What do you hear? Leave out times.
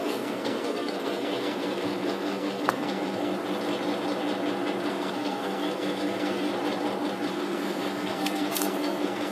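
Metal lathe running with the four-jaw chuck and hub spinning: a steady mechanical hum and whine from the machine.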